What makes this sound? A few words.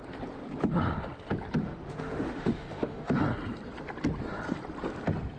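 kayak paddle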